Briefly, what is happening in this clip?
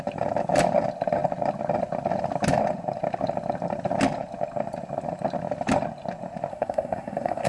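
Braun Type 3104 drip coffee maker brewing: hot water spurting up through the heater tube in irregular bursts.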